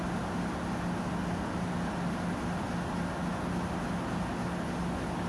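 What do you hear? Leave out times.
Tugboat's diesel engines running with a steady, loud drone, heard from on board.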